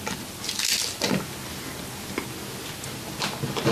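Pieces of diced onion dropping into a ceramic slow cooker crock around a roast: a handful of light, scattered taps and clicks, the loudest about a second in.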